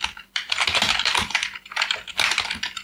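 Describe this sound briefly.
Typing on a computer keyboard.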